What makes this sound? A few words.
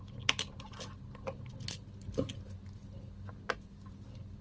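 key fob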